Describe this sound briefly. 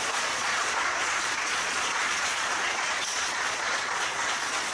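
Audience applauding: dense, even clapping that keeps up at a steady level.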